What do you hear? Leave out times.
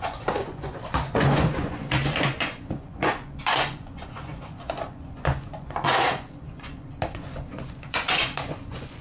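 Irregular crinkling and sharp clicks of cellophane shrink wrap being cut and stripped from a metal trading-card tin, with knocks of the tin and its lid as it is opened and the wrapped box inside is lifted out.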